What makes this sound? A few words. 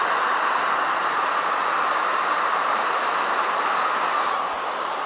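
noise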